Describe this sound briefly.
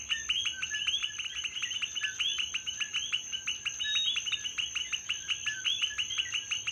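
Chorus of common coquí frogs, many short overlapping chirping calls repeating rapidly, over a steady high-pitched whine.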